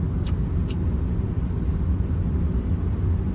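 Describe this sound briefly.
Steady low rumble of a moving vehicle heard from inside the cabin.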